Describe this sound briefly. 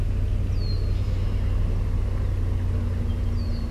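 A steady low rumble, with two short, faint descending bird chirps.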